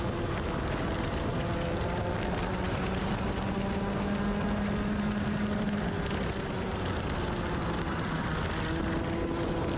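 Non-evo Rotax Max 125cc single-cylinder two-stroke kart engine heard onboard at racing speed, rising in pitch as it accelerates, easing off briefly about six seconds in, then climbing again.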